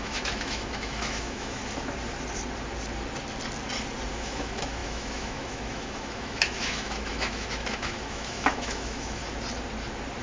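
Pages of a large photobook being handled and turned by hand: soft paper rustles with a few light taps, over a steady low background hum.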